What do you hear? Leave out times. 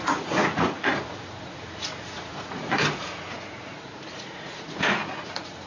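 Radiator knocking and clicking against the surrounding plastic and rubber parts as it is lowered into the engine bay and settled into its cradle.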